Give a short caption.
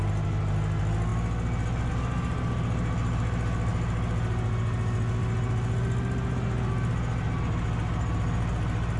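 Ursus tractor's diesel engine running steadily under load.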